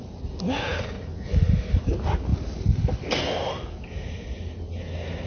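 Waste water glugging and gurgling as it drains from a 21-gallon portable RV waste tote through a sewer hose, with irregular low glugs about one and a half seconds in and a short rush of air about three seconds in.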